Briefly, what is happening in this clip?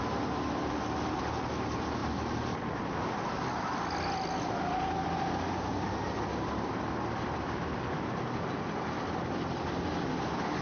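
Go-kart engine running hard at race pace, its pitch rising along the straights and dipping as the revs drop for corners, several times over, under steady engine and road noise.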